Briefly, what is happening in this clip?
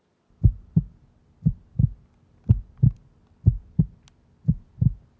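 Heartbeat sound.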